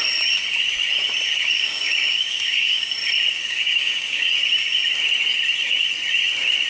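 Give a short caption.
A dense, steady chorus of small frogs calling after a day of rain, many high-pitched calls overlapping into one continuous sound, with a thin higher whistle coming and going above it.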